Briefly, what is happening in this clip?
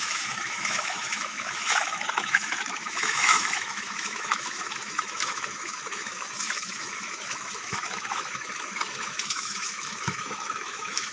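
Water running steadily from a pipe spout and splashing into a plastic bucket.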